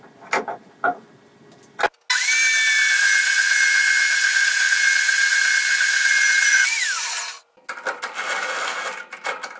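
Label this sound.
band saw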